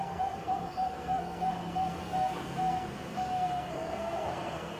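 Zebra dove (perkutut bangkok) cooing: a quick run of short, even notes, about four a second, that ends in a longer held note and a lower trailing note.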